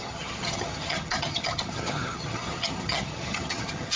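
Handling clicks and knocks of a plastic edge guide being taken off and fitted onto a Work Sharp electric knife sharpener. There is a cluster of sharp clicks between about one and two seconds in, then two more near the end.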